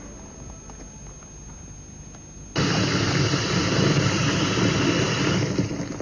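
Water gushing from a mixer tap into a basin, starting suddenly about three seconds in, then thinning and cutting off near the end as the tap is turned off.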